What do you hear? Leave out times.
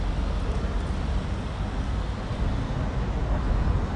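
City street ambience.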